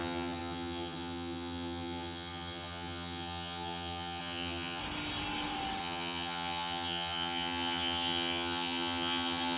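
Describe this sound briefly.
Circular saw of an artificial stone slab cutting machine running and cutting a slab.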